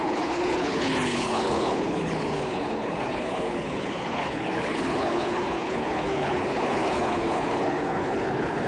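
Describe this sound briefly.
A pack of Outlaw Super Late Model stock cars racing around an oval, their V8 engines running hard without a break. The engine pitch rises and falls as the cars pass and go into the turns.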